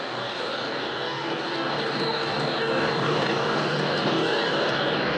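Recorded sound of a Class 57 diesel's EMD 12-645F3B engine, played from an ESU HiFi LokSound decoder through a model locomotive's small speaker, running steadily under power. It gets louder in the middle as the model passes close, with a few faint clicks over it.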